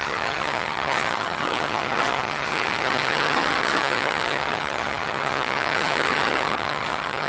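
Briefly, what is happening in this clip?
Small sea waves lapping and washing up on a sandy shore.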